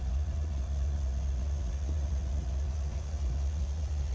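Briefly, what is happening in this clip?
GM Gen V L83 5.3-litre V8 idling steadily with an even, low rumble.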